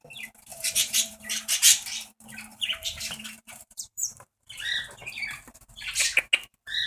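Budgerigars (pet parakeets) chirping and chattering in a quick run of short, shrill calls.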